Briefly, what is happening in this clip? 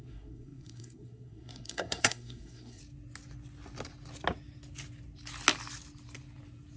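Paper pages being handled and pressed while glue is applied: scattered crinkles and a few sharp clicks.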